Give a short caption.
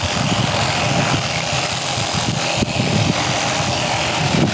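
Electric sheep-shearing handpiece on a flexible drive running steadily, its comb and cutter clipping through a sheep's fleece.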